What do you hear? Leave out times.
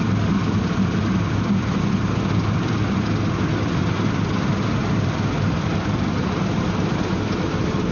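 Case IH 9120 combine harvester's diesel engine and threshing machinery running steadily under load while cutting wheat with a 30 ft header: a loud, even drone with a constant low hum.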